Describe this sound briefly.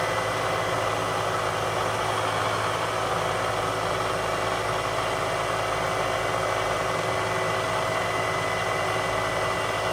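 Milling machine spindle running steadily while a drill bit cuts into aluminium plate: a constant hum with a thin, steady high whine.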